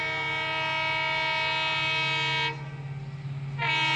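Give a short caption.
Jan Shatabdi Express passenger train sounding its multi-tone horn in several long blasts with short breaks as it approaches, getting louder.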